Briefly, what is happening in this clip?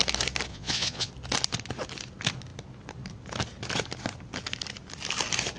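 A sticker pack's wrapper torn open and crinkled by hand, in several short bursts of tearing and rustling with pauses between.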